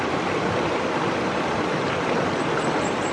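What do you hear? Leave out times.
Stream water rushing steadily over rocks through shallow rapids.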